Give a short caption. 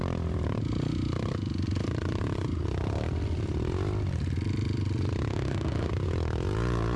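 Motorcycle engine running continuously while the bike is ridden, with clattering mixed in.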